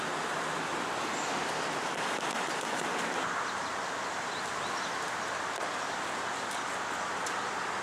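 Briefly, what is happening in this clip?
Steady outdoor wind noise.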